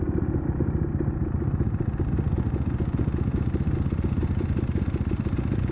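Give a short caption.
Dual-sport motorcycle engine running while riding a trail, its revs rising and falling.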